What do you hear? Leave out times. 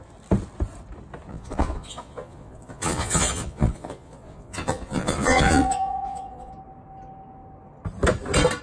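Kitchenware being rummaged in a cardboard box: stainless steel pots, lids and plastic containers knocking and clinking against each other in irregular bursts.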